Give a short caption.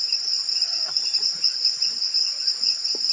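Steady high-pitched chorus of insects trilling, with a rapid pulsing.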